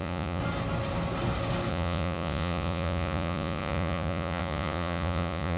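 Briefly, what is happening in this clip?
John Deere 9600 combine running as it harvests corn: a steady diesel and machinery drone with steady whining tones through it.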